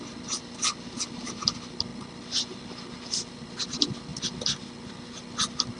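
Pencil scratching on drawing paper in many short, quick sketching strokes, faint.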